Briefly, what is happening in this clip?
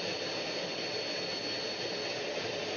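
MiG-15 jet fighter's engine running steadily in cruise flight, heard inside the cockpit as an even rushing roar with a thin, steady high whine over it.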